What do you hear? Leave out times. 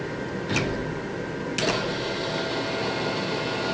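Claw crane machine's motors running as the claw travels, drops and lifts, over a steady background hum.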